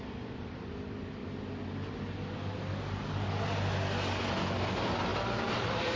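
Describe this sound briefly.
Road traffic: a steady hum of engines and tyres.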